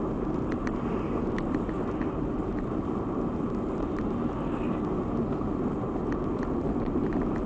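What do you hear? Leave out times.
Dashcam audio from inside a car.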